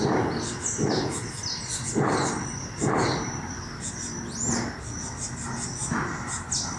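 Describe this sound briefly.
Birds chirping continuously in high, busy calls.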